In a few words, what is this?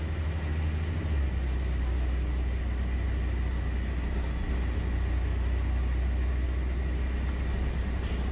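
bus engine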